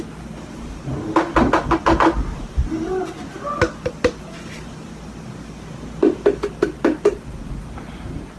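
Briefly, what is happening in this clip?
Sharp taps on an Argo cornstarch canister, knocked against the hand to shake the powder out, coming in five quick runs of about five to eight taps each.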